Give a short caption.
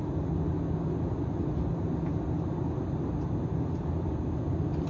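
Airbus A320 cabin noise during descent: the steady roar of the jet engines and rushing air, heard from a window seat.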